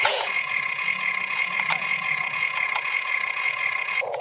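Toy-scale RC excavator's electric motors whining steadily as the boom and bucket move through the dirt, with a few sharp clicks over the whine.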